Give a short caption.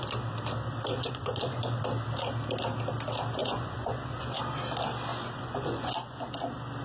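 Irregular light metallic clicks and ticks as a hand works a 20-ton stubby hydraulic bottle jack seated in a steel-plate press.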